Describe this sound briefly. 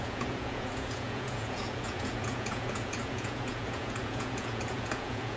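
Spoon stirring a thick mayonnaise-based dressing in a ceramic bowl, with quick light ticks of the spoon against the bowl's side, over the steady hum of a kitchen fan.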